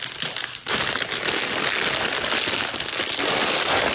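Clear plastic packaging bag crinkling as it is cut open with scissors and pulled off a woven rope basket; a few faint snips and crackles at first, then dense crinkling from about a second in.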